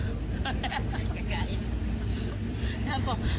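Running noise of a moving vehicle: a steady low rumble of engine and road.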